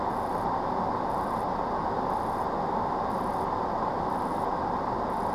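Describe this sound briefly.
Steady cabin noise of a stopped vehicle with its engine running in the rain.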